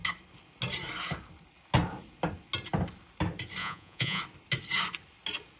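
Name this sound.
spatula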